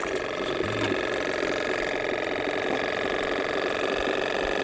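Small battery-powered air pump on a bait jug buzzing steadily, with a fine rapid rattle in its hum.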